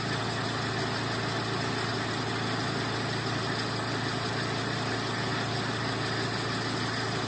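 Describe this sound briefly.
Car engine idling with the A/C compressor engaged and the electric cooling fan running: a steady, unbroken hum and whir. The owner hears a slight bearing issue in the compressor.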